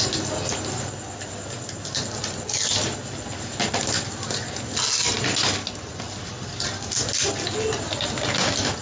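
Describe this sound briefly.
Irregular crisp cracks and clicks of hollow fried puchka (pani puri) shells being broken open and handled, with light taps against plates and plastic bowls, over a steady low hum.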